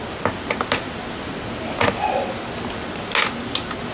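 Scattered sharp clicks and taps of a small screwdriver working the screws back into a laptop's base cover. The loudest comes about three and a half seconds in.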